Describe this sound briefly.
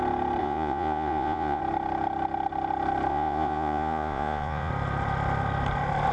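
Honda SL90's 90 cc single-cylinder four-stroke engine running steadily while riding, with wind on the microphone.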